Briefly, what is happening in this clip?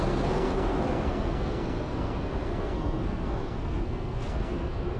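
Steady wind rumble on an action camera's microphone while cycling, mixed with traffic noise from the road alongside.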